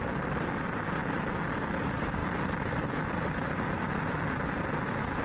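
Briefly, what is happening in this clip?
RC car driving.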